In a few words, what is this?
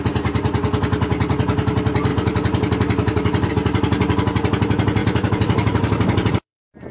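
boat engine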